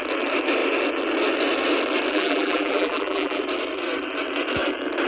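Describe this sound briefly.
Icom IC-705 transceiver's speaker in FM receive, tuned to the SO-50 amateur satellite's 70 cm downlink: a loud, steady hiss of a weak satellite signal.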